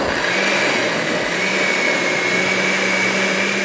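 Blender motor running steadily, pureeing diced butternut squash with milk and chicken stock into soup. It makes a constant whirring noise, with a high whine that settles in about half a second in.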